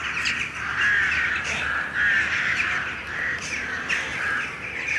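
A flock of crows cawing, many calls overlapping one another without a break.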